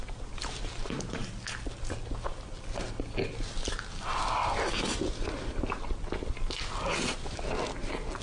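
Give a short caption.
Close-miked eating of soft cream layer cake: wet chewing and mouth smacks, with many irregular sharp clicks.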